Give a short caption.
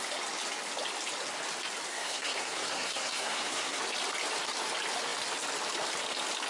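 Steady rain falling, with water pouring out of a roof gutter's outlet and splashing onto the plants below.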